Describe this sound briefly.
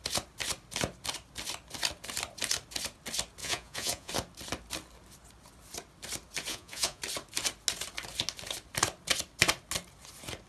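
A deck of cards being shuffled by hand before a card is drawn.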